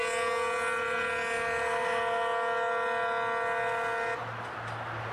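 Horn of a Czech-built T669 diesel locomotive: after a brief break, one long steady blast of about four seconds that stops about four seconds in, followed by a fainter rushing noise of the train running on.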